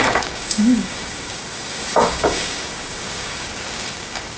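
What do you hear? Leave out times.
Mostly quiet.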